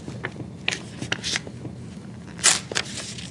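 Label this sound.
paper tearing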